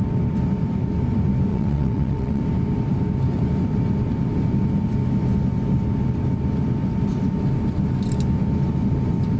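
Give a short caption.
Steady cabin noise inside an Airbus A350-900 taxiing: a low, even rumble from its Rolls-Royce Trent XWB engines at taxi thrust and the rolling airframe.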